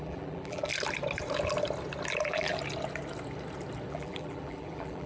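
Pre-mixed 50/50 coolant poured from a plastic jug into a funnel, coming out in uneven gulps and splashes about a half to two and a half seconds in, then running on more quietly.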